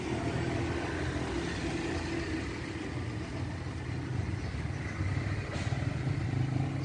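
Motor vehicle engine running steadily close by, a low hum in street traffic that grows a little louder in the second half.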